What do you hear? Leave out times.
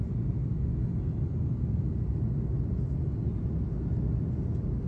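Airliner cabin noise heard at a window seat beside the wing engine: a steady, even low rumble of jet engine and airflow during the descent to landing.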